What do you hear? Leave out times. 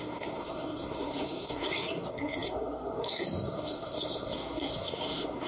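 Small brush sweeping aluminium chips across a milling vise and workpiece, as a soft scratchy swishing in two spells, over the faint steady hum of the running milling machine.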